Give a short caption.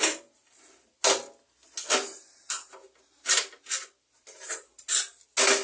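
Irregular short metal clicks and scrapes from cutting pliers and a thin screwdriver on the microwave's sheet-steel base plate, snipping and prying the crimped tabs that hold the turntable-motor cover plate.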